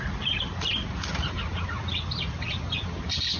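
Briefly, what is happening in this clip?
Zebra dove pecking seed from a plastic feeder: irregular sharp clicks and brief seed rattles.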